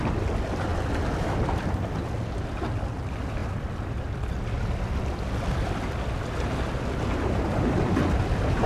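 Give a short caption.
Steady wind and wave noise at the water's edge.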